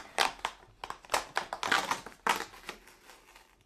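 Cardboard and paper packaging crackling and tearing in several short bursts as a cardboard advent calendar door is opened and its contents unwrapped. The noise dies down near the end.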